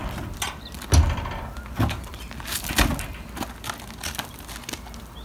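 A horse's hooves clunking on a horse float's wooden ramp as she backs down it: several heavy thuds about a second apart, followed by softer steps.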